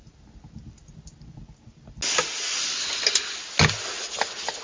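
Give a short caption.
Rustling of a stuff sack being handled and packed.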